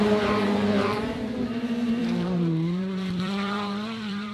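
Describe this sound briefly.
Rallycross supercars' turbocharged engines revving hard, the pitch climbing and dropping again and again through gear changes and lifts as cars pass one after another.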